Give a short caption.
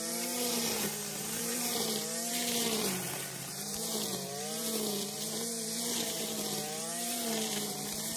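Stihl FS 460 C brushcutter's two-stroke engine running at high revs while its trimmer line cuts grass.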